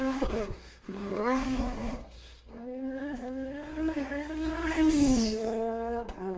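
A man's voice imitating a Ford GT's twin-turbo V6 revving: several rising revs, then a long climbing rev. About five seconds in comes a high falling whistle, followed by a few quick clicking pops near the end.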